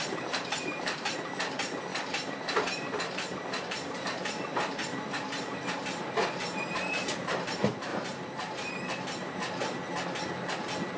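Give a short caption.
Corrugated-box crash-lock-bottom folder-gluer machine running, its mechanism making a fast, even clatter.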